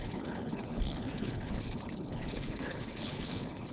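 Crickets chirping in a steady, high-pitched chorus at night.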